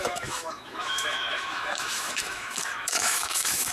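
Crinkling of a thin clear plastic card sleeve as a trading card is handled and slid out of it, loudest in a burst of crackles near the end.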